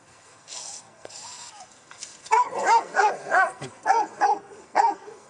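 A small dog barking, a quick run of about eight short, high yappy barks in the second half.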